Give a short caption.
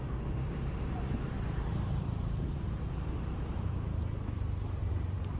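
Small Honda scooter engine running while ridden through city traffic, its pitch rising and falling gently with speed, over a bed of traffic noise.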